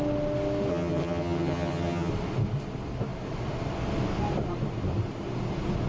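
Metro-North commuter train running along the track, heard from on board: a steady rumble and rush. Over it a steady whine of a few tones fades out about one and a half seconds in.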